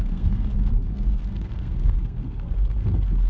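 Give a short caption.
Rain pattering on a moving car, with the steady low rumble of the car driving and its tyres on the wet road.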